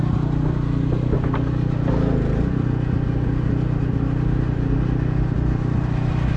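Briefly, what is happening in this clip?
An engine running steadily at an even speed, a constant drone throughout.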